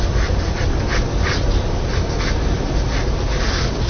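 Pencil drawing on sketchpad paper: a run of short, faint strokes, about three a second.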